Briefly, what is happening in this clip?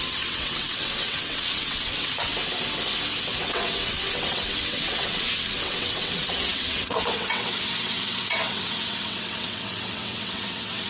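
Chopped vegetables and garlic sizzling in hot olive oil in a non-stick frying pan, stirred with a spatula that clicks against the pan now and then.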